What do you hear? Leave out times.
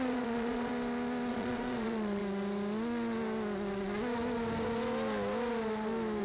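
RC quadcopter's electric motors and propellers whining, recorded close up by the onboard camera. The pitch wavers up and down with the throttle.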